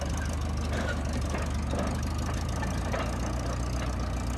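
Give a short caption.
International Harvester TD-9 crawler dozer's diesel engine idling.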